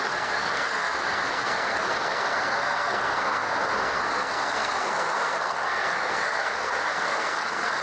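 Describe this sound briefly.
Lionel O-gauge model trains running on three-rail track: a steady rolling rumble and rattle of wheels and motors.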